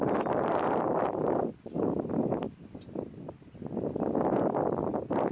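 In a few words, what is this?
wind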